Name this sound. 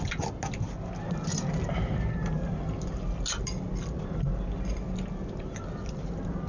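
rooster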